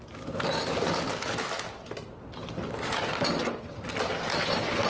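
Wheels of a loaded cart carrying a mini fridge rolling over a paved driveway, rattling and scraping unevenly.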